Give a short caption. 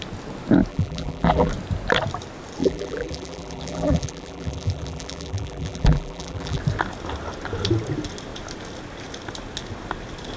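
Water movement and bubbling heard underwater around a diving spearfisher, muffled. A scattered series of sharp knocks runs through it.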